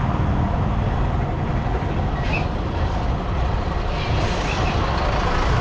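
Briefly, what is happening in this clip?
Road traffic heard from a moving vehicle: steady engine and tyre noise, with short horn toots several times.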